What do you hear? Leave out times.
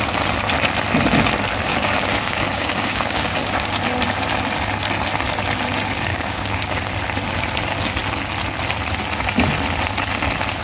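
Pork and jackfruit curry simmering in a wok.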